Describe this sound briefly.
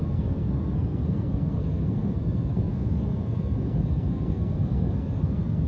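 Steady cabin noise of an Embraer E175 jet descending on approach: the roar of airflow and its GE CF34 turbofan engines, with a thin steady whine above it.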